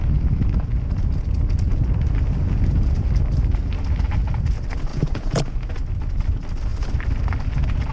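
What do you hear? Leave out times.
Mountain bike rattling and clattering down a rough dirt and rock trail at speed, with frequent sharp knocks from the bumps over steady wind buffeting the helmet camera's microphone.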